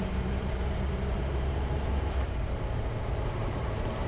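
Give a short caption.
Triumph Tiger 1200's three-cylinder engine idling steadily.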